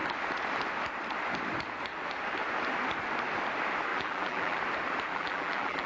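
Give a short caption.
A crowd in a packed room applauding steadily, welcoming a leader to the podium.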